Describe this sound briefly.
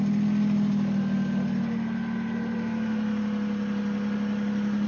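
Kubota BX2380 sub-compact tractor's three-cylinder 898 cc diesel running at a steady mid throttle as the tractor drives and turns. A constant hum whose pitch lifts slightly a couple of times.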